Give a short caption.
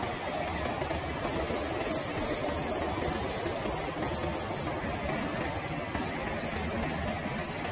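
Great tit nestlings begging in the nest: a continuous, very high chorus of thin, rapid peeps over a steady background hiss.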